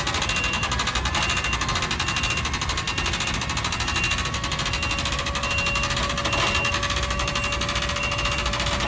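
Hand-cranked winch of a Sumner 2124 material lift clicking rapidly and steadily as its handle is turned, raising a load up the telescoping mast.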